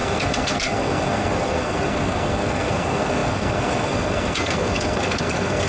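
Steady rushing cockpit noise of a Boeing 737 full flight simulator on approach: the simulated engine and airflow sound. A few sharp clicks about half a second in and around four and a half seconds in, as switches on the overhead panel are set.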